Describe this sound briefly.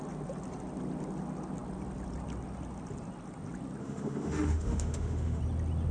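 A boat engine running steadily.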